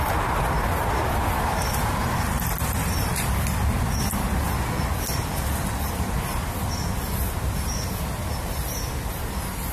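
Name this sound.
insect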